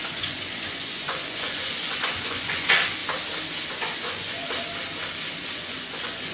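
Chopped onions with garlic, ginger and curry leaves sizzling steadily in hot oil in a nonstick kadai, stirred with a wooden spatula that gives a few light knocks against the pan.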